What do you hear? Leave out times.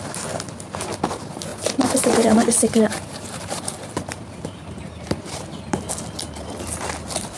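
Fingers picking at the taped end of a paper parcel, making scattered small clicks and crackles of paper and tape.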